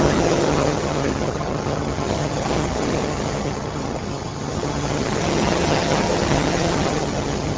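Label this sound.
rushing noise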